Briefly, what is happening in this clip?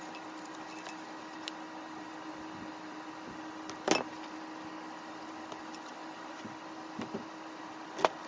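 A steady hum with scattered light clicks and knocks.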